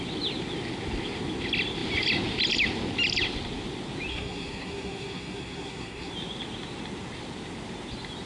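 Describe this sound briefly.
Wild birds calling.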